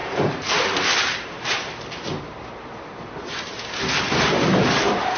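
Large sheets of tempered hardboard (Masonite) being handled on a workbench: a sharp knock a moment in, then scraping and rubbing as a sheet slides over the bench, with a longer, louder stretch of scraping and rumbling around four and a half seconds in as a long sheet bends while it is lifted.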